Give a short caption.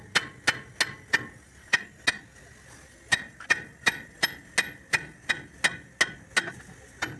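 Hand hammer beating on the steel of a Bharat Benz truck's lift-axle suspension while the axle bush is being replaced.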